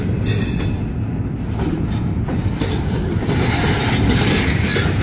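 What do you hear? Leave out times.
Freight cars rolling past at close range.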